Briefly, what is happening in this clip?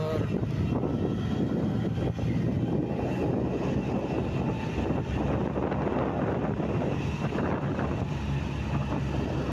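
Car engine running with road and wind noise, heard from inside the moving car.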